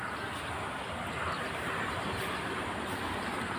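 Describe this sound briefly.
Steady rumble and hiss of traffic on the toll road.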